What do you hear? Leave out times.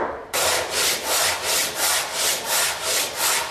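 Drill press running and a spade bit boring into a wooden block, a steady whine.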